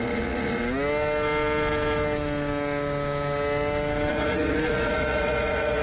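Whine of the Aerobird RC plane's electric motor and propeller, picked up by a camera mounted in the fuselage. The pitch rises about half a second in and then holds steady, over a low rushing noise.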